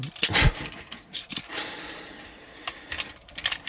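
Hard plastic parts of a Transformers combiner toy clicking and rattling as they are turned and pushed into place by hand, in a run of sharp small clicks.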